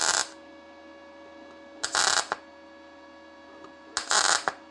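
Three short MAG tack welds on thin 0.7 mm steel sheet from a Parkside PMSG200A1 inverter welder set low at 70 A and 17.6 V. Each arc crackles for about half a second, about two seconds apart, with a steady hum in between.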